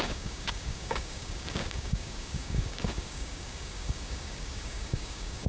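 Low steady background hum with scattered soft clicks and taps, the sharpest a single knock about five and a half seconds in.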